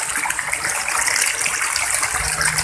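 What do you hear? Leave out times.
Catfish in a densely stocked pond splashing and thrashing at the surface as pellet feed is scattered over them: a steady, dense patter of many small splashes, the sound of a feeding frenzy.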